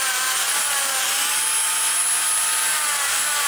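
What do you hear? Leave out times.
Angle grinder with a rubber-backed sanding pad running against a steel knife blade. Its motor whine wavers slightly in pitch as the pad is pressed and eased along the blade.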